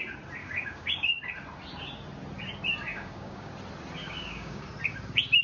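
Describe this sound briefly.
Caged red-whiskered bulbuls singing.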